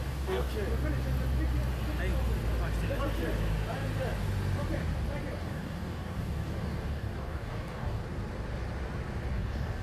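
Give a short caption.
Indistinct, low conversation among several people over a steady low rumble.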